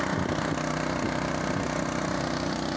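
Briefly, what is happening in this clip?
Small engine of a walk-behind tractor running steadily as it pulls its cart along a road.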